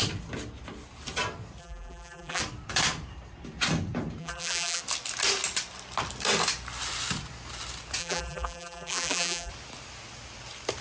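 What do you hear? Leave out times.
Sheet-metal ductwork being handled and worked: a run of metallic clicks, knocks and clatter.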